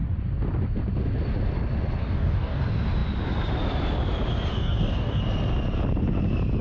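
Jet aircraft flying past: a heavy, steady rumble with a high engine whine that falls steadily in pitch as it passes.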